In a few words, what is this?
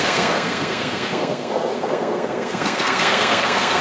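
surf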